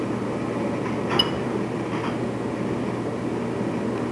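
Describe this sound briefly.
Steady machine hum and noise, broken by a few short clicks; two of the clicks carry a brief high beep.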